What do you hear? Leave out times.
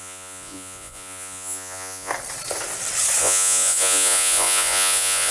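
Ginger-garlic paste sizzling in hot oil with fried onions in an aluminium pressure cooker as it is stirred with a wooden spatula. A few light knocks come as the paste goes in and is worked around.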